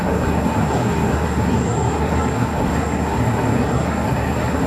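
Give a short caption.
Old International semi-truck's diesel engine and drivetrain running steadily at highway cruise, heard from inside the cab as a constant low drone with road noise and a faint thin high whine.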